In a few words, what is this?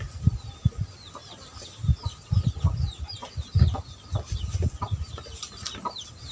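bird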